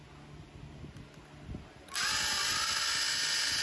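Makita DTD171 18V brushless impact driver, triggered with nothing in the chuck, spinning up about two seconds in with a rising whine and then running steadily at speed without hammering.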